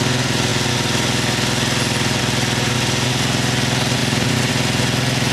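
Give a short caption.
Snowmobile engine running at a steady speed over snow and ice.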